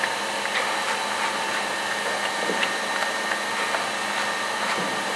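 Steady drone of water-treatment plant machinery with several steady tones in it, and a few faint scrapes and knocks as filter cake is scraped off the plates of a filter press.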